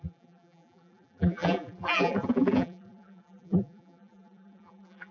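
Domestic cat meowing once, about one and a half seconds in, amid sharp knocks from a plastic food container being pawed. A single thump follows about a second later, then a few light clicks and scrapes on the container near the end.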